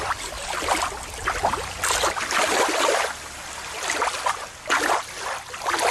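Water lapping and sloshing at the edge, coming in uneven surges.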